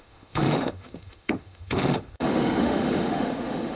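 Three short thunks in the first two seconds, then, after an abrupt change a little past halfway, the steady hiss of a propane camp stove burner running.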